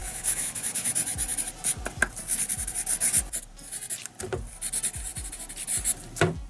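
Pencil writing on butcher paper: a quick run of short scratchy strokes, with brief pauses between words.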